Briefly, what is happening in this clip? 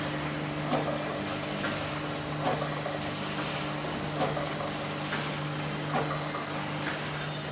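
Automatic roll-type welded wire mesh machine running.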